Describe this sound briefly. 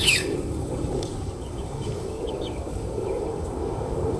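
Small birds chirping.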